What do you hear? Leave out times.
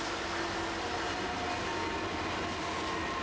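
Freight train rolling past.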